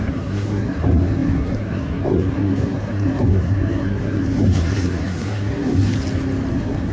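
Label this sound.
hum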